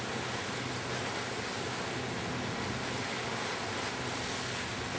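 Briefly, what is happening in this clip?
Steady rush of sea water churned along a moving ship's hull, with wind buffeting the microphone.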